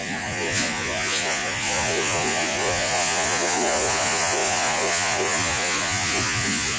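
Sea surf washing in over a pebble and sand shore: a steady rush of breaking waves that swells a little around the middle, with a couple of light clicks near the start.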